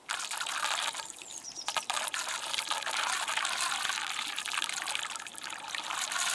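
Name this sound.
drain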